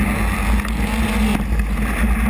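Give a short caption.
Off-road race buggy engines revving as buggies drive through the desert course.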